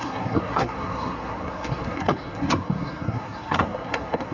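Car door being handled and shut: several sharp clicks and knocks spaced out over a few seconds.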